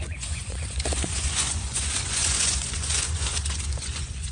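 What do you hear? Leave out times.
Dry grass and leaves crackling and rustling as plants are pulled up and cleared by hand, with a tearing sound.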